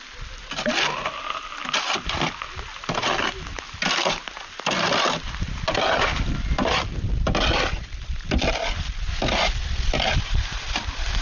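Steel shovel scraping and scooping wet cement mortar in a metal wheelbarrow, a series of rough, irregular strokes that stop abruptly near the end.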